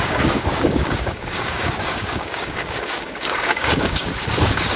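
Wind buffeting the microphone in a snowstorm, a steady rumbling hiss, while a plastic bag of snow-melting salt is shaken out onto snowy steps, with a couple of sharp crinkles about three and four seconds in.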